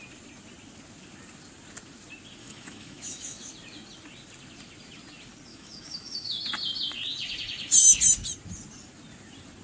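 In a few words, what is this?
songbird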